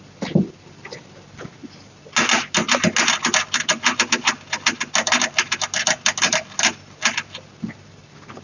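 Fancy rats scampering and scrabbling in wood-shaving bedding and against the plastic cage wall: a faint, quick run of light patters, several a second, starting about two seconds in and lasting about five seconds, with a few stray ones before and after.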